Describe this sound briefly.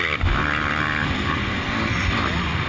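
Onboard sound of a motocross bike's engine revving up and down through the gears as it is ridden around a dirt track, with heavy wind noise on the microphone.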